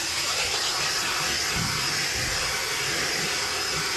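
Handheld butane torch flame hissing steadily as it is passed over wet acrylic pour paint, heating the surface to bring up cells and fine lacing.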